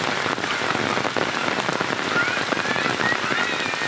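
Heavy rain falling steadily on a muddy dirt lane and running water, an even dense hiss. Faint high wavering calls sound in the background during the second half.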